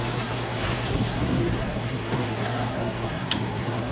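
A steady low mechanical hum of a running motor, with a single sharp click about three and a half seconds in.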